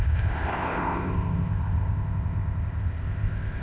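Steady low vehicle rumble, with a rushing swell about a second in like a vehicle passing.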